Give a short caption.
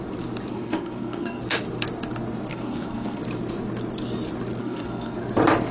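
A utensil clinking and knocking against a metal soup pot while ingredients are added and stirred in: scattered sharp knocks.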